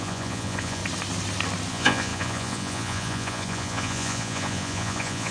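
Chicken pieces sizzling and bubbling in a little liquid in an aluminium pot, steady throughout, with faint ticks and one sharp knock about two seconds in.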